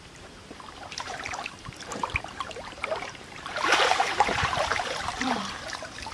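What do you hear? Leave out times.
Water splashing and swishing as people wade through a waist-deep stream.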